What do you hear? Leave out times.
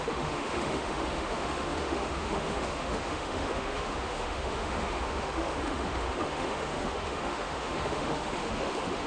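Creek current running over shallow riffles: a steady, even rush of water.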